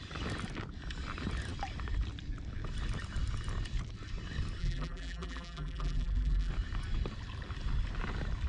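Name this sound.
water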